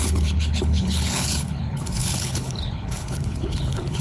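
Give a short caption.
An LED headlight bulb kit's box and its plastic mailer being handled and opened: rustling with a few clicks and knocks.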